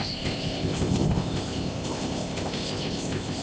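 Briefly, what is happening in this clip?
An R160B Siemens subway car running at speed through a tunnel, heard from inside: a steady rumble of wheels on rail, clicks over rail joints and brief high wheel squeals.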